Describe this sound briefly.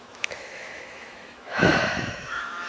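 A woman's breathing close to the microphone.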